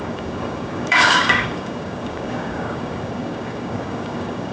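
A metal spoon scraping and clinking against cookware while tomato sauce is scooped and spread: one sharp scrape about a second in that fades over half a second, another near the end, with faint room tone between.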